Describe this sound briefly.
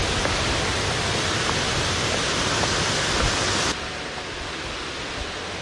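Crabtree Falls waterfall rushing, a loud steady roar of falling water.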